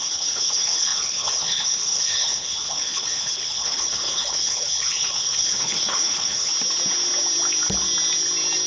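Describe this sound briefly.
Night forest insect chorus: a steady high-pitched drone in two bands, with many small scattered clicks and ticks.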